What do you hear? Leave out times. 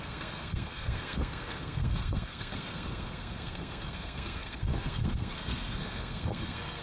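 Wind buffeting the microphone in irregular low gusts over a steady hiss of cross-country skis gliding in groomed snow tracks.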